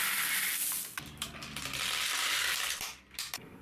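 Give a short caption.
Loose gravel pouring and rattling down.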